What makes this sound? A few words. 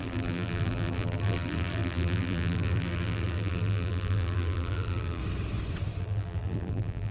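motorcycle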